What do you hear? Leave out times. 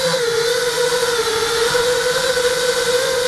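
ZMR hexacopter's six brushless motors and propellers whining steadily in flight, heard from the camera on board.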